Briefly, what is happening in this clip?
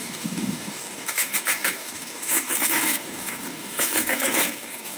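Small kitchen knife cutting into a raw banana stem: short, crisp slicing and scraping strokes that come in several quick clusters.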